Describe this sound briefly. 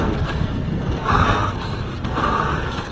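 Wind buffeting the camera microphone and tyres rumbling over a dirt trail during a fast downhill mountain bike run.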